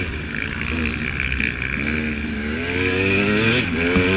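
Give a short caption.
Husaberg 300 two-stroke dirt bike engine, heard from on the bike, revving up and down over and over as the throttle is opened and shut through the turns and straights of a muddy course.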